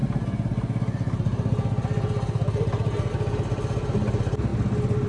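A small engine idling steadily close by, with a fast, even putter.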